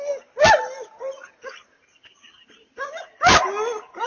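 A dog barking: two loud, sharp barks about three seconds apart, with softer pitched calls between them.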